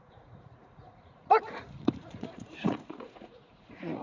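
German Shepherd barking at a protection-training helper. Three loud barks, the first and loudest about one and a half seconds in.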